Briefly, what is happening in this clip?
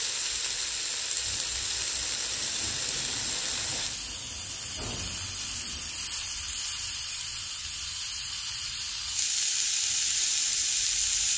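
Black pork sizzling on a hot ridged grill plate, a steady frying hiss.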